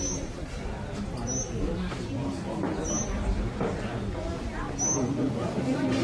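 A small bird giving short, high chirps, four of them spaced about one and a half to two seconds apart, over a low murmur of voices.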